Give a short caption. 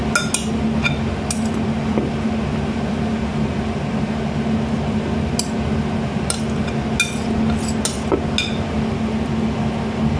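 A spatula scraping and knocking against a glass mixing bowl.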